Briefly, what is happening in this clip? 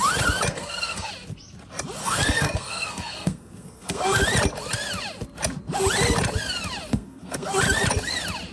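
EENOUR DK3000iSDF inverter generator being pull-started.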